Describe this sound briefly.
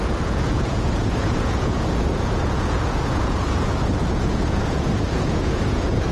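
Steady rush of wind over a camera on the wing strut, mixed with the low drone of a 180 hp Cessna 172's engine and propeller at reduced power on final approach and landing.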